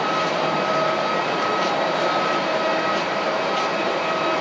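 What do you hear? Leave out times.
Steady airport ambience: a continuous mechanical hum with a steady high whine and a few faint ticks.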